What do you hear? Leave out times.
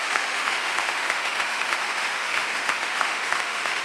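Audience applauding.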